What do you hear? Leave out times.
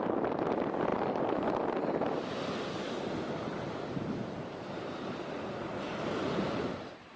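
Wind buffeting the microphone over surf washing onto a sandy beach.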